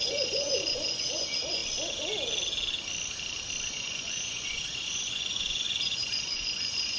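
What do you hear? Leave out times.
Night insect chorus.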